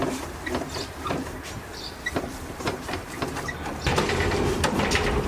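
Bare hands kneading and squeezing a thick bulgur and pepper-paste çiğ köfte mixture on a metal tray, about one squishing stroke every half second; the paste is late in a long kneading, with the bulgur worked smooth into it. About three and a half seconds in, a louder low steady noise joins.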